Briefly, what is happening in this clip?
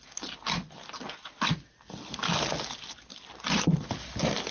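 Gloved hands punching down and kneading a large mass of risen bread dough in an aluminium basin.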